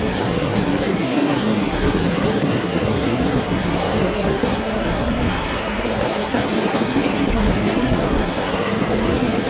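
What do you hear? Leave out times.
Steady rush of a shallow creek running over a riffle, with wind buffeting the microphone.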